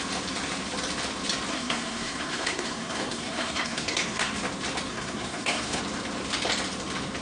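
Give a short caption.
Food sizzling as it fries in a skillet.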